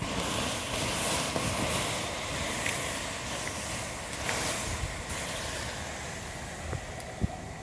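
Water poured onto hot charcoal embers to douse them, hissing as it flashes to steam, with a few sharp pops. The hiss starts suddenly and slowly dies away as the coals are soaked.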